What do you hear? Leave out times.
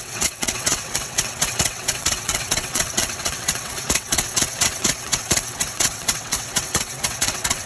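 Gulden vertical single-cylinder stationary gas engine running steadily under its flat belt.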